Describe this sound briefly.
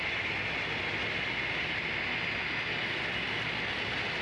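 Steady aircraft turbine noise: a high whine over a broad rumble.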